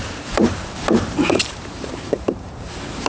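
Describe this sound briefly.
Schrade SCHF37 survival knife, a heavy 6 mm thick carbon-steel blade, chopping into wood.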